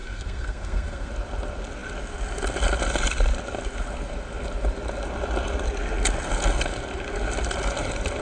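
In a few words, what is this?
skateboard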